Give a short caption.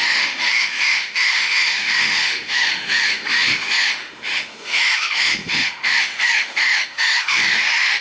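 A flock of parrots screeching and squawking loudly, many harsh calls overlapping in quick succession.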